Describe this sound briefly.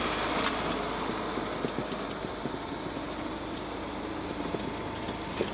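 John Deere 4020 tractor's six-cylinder diesel engine running steadily at low speed while towing.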